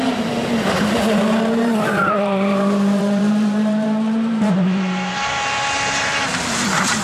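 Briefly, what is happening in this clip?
Rally car engines at full throttle, one car after another, the engine note climbing and dropping with each gear change as they pass at speed.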